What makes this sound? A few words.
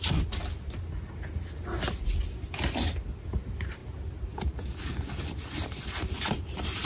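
foil wrapper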